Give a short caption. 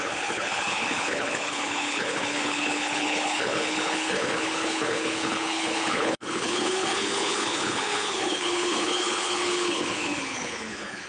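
Electric hand mixer beating egg whites into a foam, its motor whining steadily.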